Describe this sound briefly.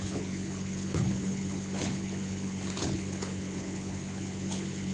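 A taped cardboard box being cut and pulled open.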